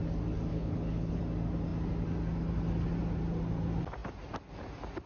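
VW Kombi's engine droning steadily at cruising speed, heard from inside the cab. The drone cuts off abruptly about four seconds in, leaving quieter road noise with a few clicks.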